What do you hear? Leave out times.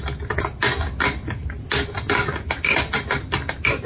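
Irregular metal clicks and clinks of a hand tool working the nut on the wheel's axle bolt of a steel wheelbarrow frame.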